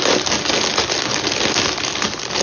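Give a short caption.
Black plastic poly mailer bag crinkling and crackling as hands pull it open.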